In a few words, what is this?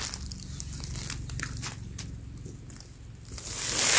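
leaves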